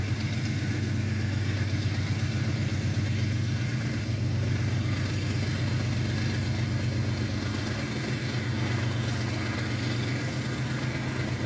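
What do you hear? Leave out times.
Freight train hauled by two GE U20C diesel locomotives passing at a distance: a steady low engine drone with the rumble of the wagons rolling, fading slowly.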